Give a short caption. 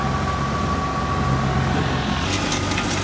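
A diesel tractor engine, a Massey Ferguson 385, runs steadily under load as it drives a wheat thresher, with a steady high whine from the spinning thresher and the rushing noise of straw being fed and threshed.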